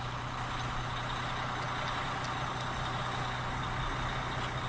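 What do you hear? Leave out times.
Small diesel shunting locomotive's engine running steadily as it pulls slowly away.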